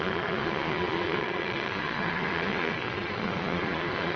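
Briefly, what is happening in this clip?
Bombardier Global Express business jet taxiing, its two Rolls-Royce BR710 turbofans running with a steady jet rush and low rumble.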